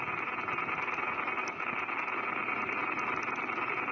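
Steady radio static hiss with light crackles, the open-channel noise of a railfan's scanner radio.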